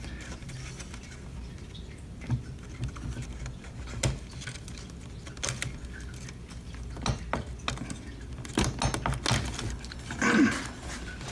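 Scattered small plastic and metal clicks and taps as hands work inside a Triton ATM's receipt printer, unplugging the printer head's cable and handling its parts.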